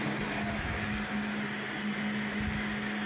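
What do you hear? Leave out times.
Homemade CoreXY 3D printer printing.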